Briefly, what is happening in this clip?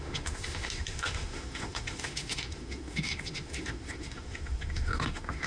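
Cat faintly crunching dry kibble from a dish, a run of small irregular chewing clicks.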